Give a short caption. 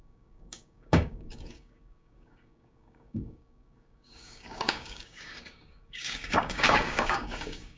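A picture book being handled.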